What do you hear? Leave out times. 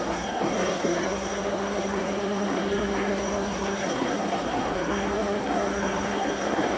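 Steady background hum and hiss, with a low hum and a faint high whine that do not change; no distinct events.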